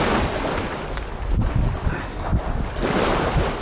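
Wind buffeting the camera microphone in uneven gusts, with a few short low thumps in the middle.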